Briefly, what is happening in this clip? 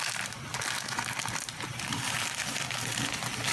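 Clams simmering and sizzling in a wok.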